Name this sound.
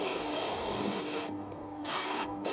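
wood lathe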